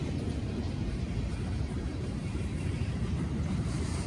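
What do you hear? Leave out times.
Freight train cars (tank cars and covered hoppers) rolling past close by: a steady, loud, low rumble of steel wheels on rail.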